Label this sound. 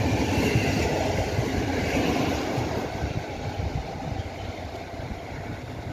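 passenger train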